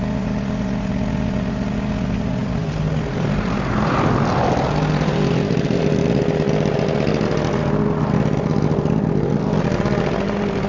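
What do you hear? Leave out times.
Walk-behind petrol rotary lawn mower running steadily at full throttle while cutting rain-wet grass. Its level swells and dips a few times as it moves back and forth across the lawn.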